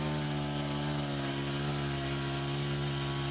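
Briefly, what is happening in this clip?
Gas chainsaw cutting into a log, the engine revving up and down again and again as the throttle is worked.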